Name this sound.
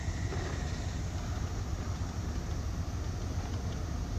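steam locomotive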